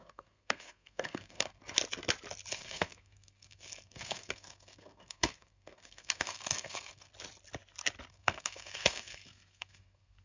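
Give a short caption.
Trading cards and foil pack wrappers being handled by hand: irregular rustling, crinkling and tearing, with sharp clicks of card edges.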